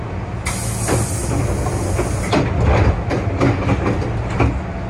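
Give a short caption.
Hankyu 8000 series electric train running at speed, heard from the driver's cab: a steady low running rumble with irregular clicks of the wheels over rail joints.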